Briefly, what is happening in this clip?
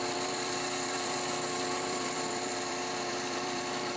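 Bandsaw running with a steady motor hum as its blade cuts into a wooden lure blank held in a square jig, shaping the scoop on top of the head.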